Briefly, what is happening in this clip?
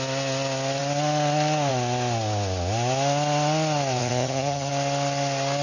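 Dolmar chainsaw at full throttle.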